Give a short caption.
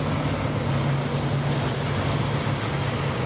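Tracked military armoured vehicles driving past: a steady low engine drone over an even rushing noise.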